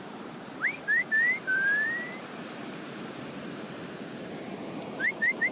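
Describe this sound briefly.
A person whistling.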